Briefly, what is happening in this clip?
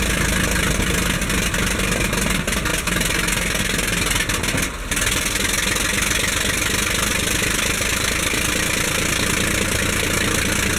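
1917 Holt 120 crawler tractor's engine being started.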